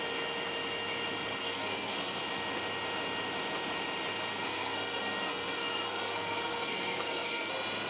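An engine running steadily at a constant speed, a dense drone with a fixed whine through it.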